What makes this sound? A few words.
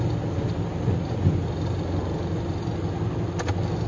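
backhoe loader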